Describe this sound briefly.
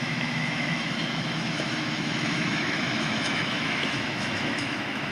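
A D1-class Siemens Combino tram passing along the road amid steady traffic noise, with a low hum.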